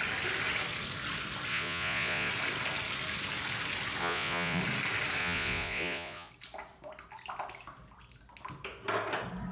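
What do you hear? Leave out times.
A bathtub faucet runs steadily onto a small dog being rinsed in the tub.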